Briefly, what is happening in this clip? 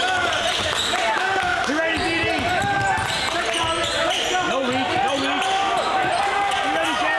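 Basketball game on a hardwood gym court: sneakers squeaking in many short chirps and the ball bouncing, with players' voices mixed in.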